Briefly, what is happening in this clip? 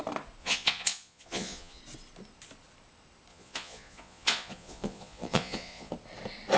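Plastic LEGO bricks being handled and pressed together on a tabletop.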